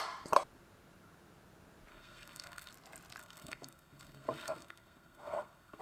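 Hands tossing accordion-cut cucumbers in chili-oil dressing in a glass bowl: a few soft, wet squishes and rustles. Two short sharp sounds come right at the start.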